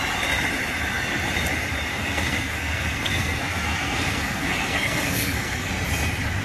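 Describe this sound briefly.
Intermodal freight train cars rolling past at speed: a steady, loud rumble of steel wheels on rail.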